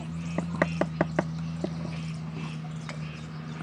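A brick hammer tapping bricks down into wet cement mortar: five quick, sharp taps about a fifth of a second apart, then one more, over a steady low hum.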